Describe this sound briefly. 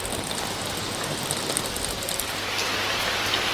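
Steady rain falling, a continuous hiss dotted with the sharp ticks of single drops hitting hard surfaces.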